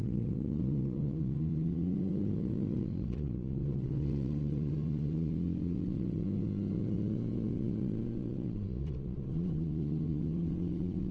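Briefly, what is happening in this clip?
Engine of a 1984 Honda Gold Wing Aspencade, a flat-four, running on the road and pulling up in pitch as it accelerates through the gears.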